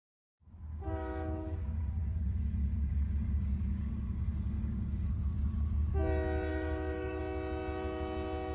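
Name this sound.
train horn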